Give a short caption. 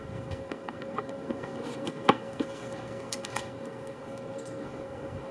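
Hands peeling double-stick foam squares and pressing them onto a cardboard ring: light rustling with scattered small taps and clicks, over a steady hum.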